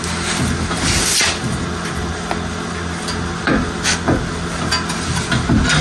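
Four sharp metal knocks and clunks, the loudest about a second in, as a GMC Sierra 2500's front steering knuckle and hub assembly is shifted and seated onto the new lower ball joint stud, over a steady low hum.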